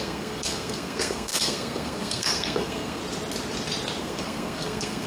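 Several faint, separate cracks and snaps of a boiled shellfish shell being pried open by hand.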